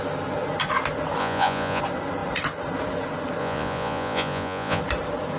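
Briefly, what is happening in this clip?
A metal spoon knocking and scraping against a stainless steel saucepan while stirring a curry: about eight sharp clinks.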